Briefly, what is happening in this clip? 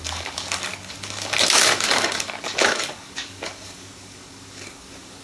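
Plastic bag of deviled egg filling crinkling and rustling as it is handled, in a few separate bursts.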